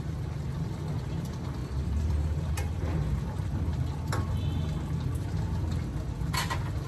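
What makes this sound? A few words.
rooster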